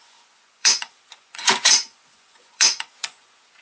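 Smith & Wesson M&P 15-22 rifle's action worked by hand to cycle dummy rounds through in a function test: a series of sharp metallic clacks as the bolt is pulled back and snaps forward, about one cycle a second, some clacks in quick pairs.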